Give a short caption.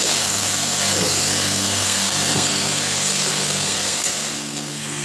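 Strips of ridge gourd, potato and eggplant sizzling in hot oil in a metal kadai while a metal spatula stirs them, with a few sharp clicks and scrapes of the spatula against the pan.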